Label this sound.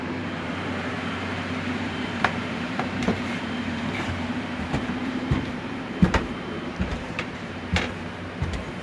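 footsteps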